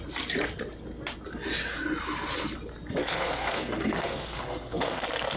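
A man taking a drink close to the phone's microphone: liquid moving and swallowing, with scattered small clicks and rustles as the drink and phone are handled.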